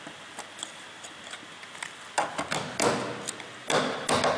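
Handheld wheel-type can opener clicking and clacking against the metal rim of a tin can as it is clamped on and worked. A few faint ticks, then from about halfway a run of sharp metallic clicks, three of them loud.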